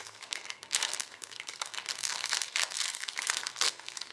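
Clear plastic card bag crinkling and crackling in quick, irregular bursts as it is handled with the trading card inside.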